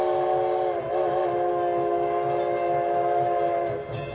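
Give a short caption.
A train sounding a chord signal of several notes together: two long blasts.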